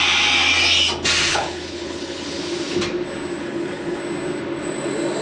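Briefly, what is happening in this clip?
CNC vertical milling machine (Optimum OPTImill F 105): the spindle whine falls away as it winds down from cutting speed.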